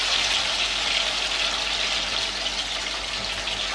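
Marinated boneless chicken pieces deep-frying in hot oil, a steady, dense sizzle.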